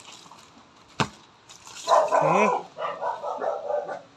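A dog barking in bursts, with a single sharp click a little over a second in.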